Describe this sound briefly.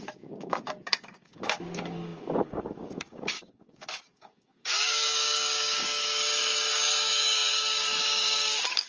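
Corded electric jigsaw cutting pallet boards.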